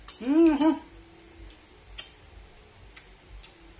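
A man's short rising-and-falling "mmm" of enjoyment while chewing, within the first second, then a few scattered light clicks of a metal spoon against a bowl.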